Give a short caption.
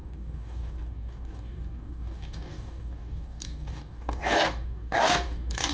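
Gloved hands handling a shrink-wrapped cardboard box: the plastic wrap rubs and crinkles.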